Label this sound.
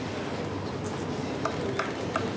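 whiteboard eraser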